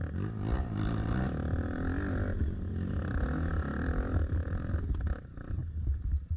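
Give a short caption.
Race ATV's engine revving up and down continuously as it is ridden hard over a rough, rutted dirt trail, with the machine clattering and scraping over the bumps.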